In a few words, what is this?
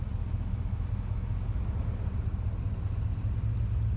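car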